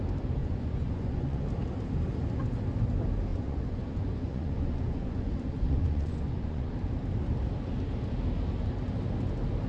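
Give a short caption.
Steady road noise inside a moving car's cabin: tyres rolling on a wet highway with a low engine and wind rumble.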